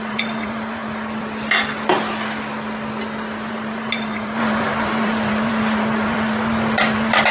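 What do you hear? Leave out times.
Kitchen utensil sounds.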